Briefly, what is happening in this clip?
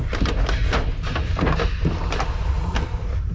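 A large sheet of window tint film rustling and crackling as it is roughly handled, with irregular crinkles and scattered knocks throughout.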